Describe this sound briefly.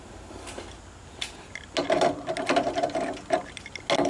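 Adjustable wrench working the chain-tension bolt on a garage door opener rail.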